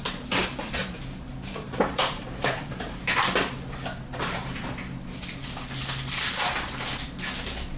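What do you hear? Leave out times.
Hockey card packs and cards being handled: the crinkle and rustle of packs and cards, with quick clicks of card stock flicking and sliding in the hands.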